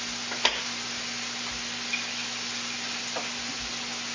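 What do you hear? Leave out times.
Burger patties sizzling in a frying pan, a steady hiss, with scattered sharp knocks of a knife cutting slices from a block of cheese on a wooden cutting board.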